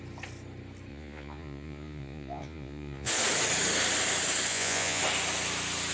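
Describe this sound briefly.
Pressure washer spraying a jet of water onto solar panels, a loud steady hiss.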